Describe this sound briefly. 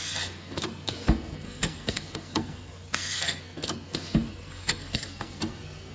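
Automatic CNC drawn-arc stud welding machine running its cycle.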